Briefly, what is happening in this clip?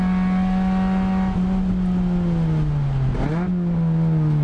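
Honda Integra race car's four-cylinder engine heard from inside the stripped cabin at speed, its note climbing slowly under throttle.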